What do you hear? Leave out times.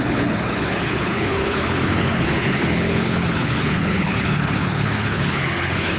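Road traffic.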